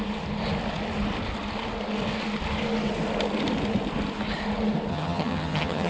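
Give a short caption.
Wind buffeting the microphone over the rolling noise of a mountain bike on a dirt road, with a steady low hum and scattered short rattles and knocks.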